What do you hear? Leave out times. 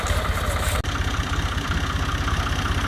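Diesel tractor engine idling steadily.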